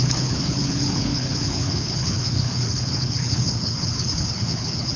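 Steady high-pitched insect chorus, with a low steady engine-like hum underneath.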